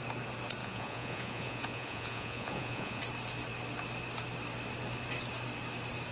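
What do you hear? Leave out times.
Steady high-pitched chorus of night insects, crickets among them, over a steady low hum.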